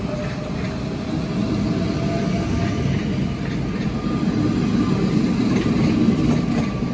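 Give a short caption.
SBB double-deck electric train, a Bombardier FV-Dosto, accelerating out of the station past the platform.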